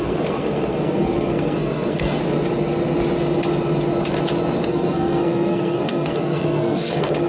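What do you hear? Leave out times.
Airbus A320 cabin noise with the jet engines at idle on the ground before takeoff: a steady hum carrying two held tones.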